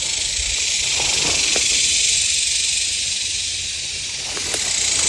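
Steady, high-pitched insect chorus droning in a summer pasture, swelling and easing slowly.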